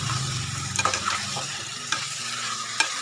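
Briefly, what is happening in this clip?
Metal spatula stirring and scraping mutton curry and potatoes in an aluminium pressure cooker over a steady sizzle of the masala frying.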